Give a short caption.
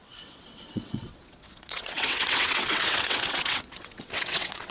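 Baking paper being peeled off the underside of a baked cake.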